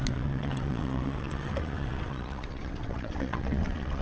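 Steady low hum of a boat's motor under a rushing wash of wind and water.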